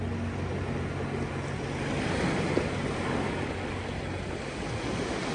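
Sea surf: waves washing in on the shore, swelling louder about one and a half seconds in and then easing off.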